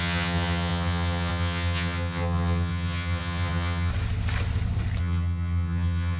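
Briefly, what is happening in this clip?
Chevrolet Silverado pickup's engine running steadily as the truck drives through shallow water and slush, with water splashing around the tyres and wind on the microphone.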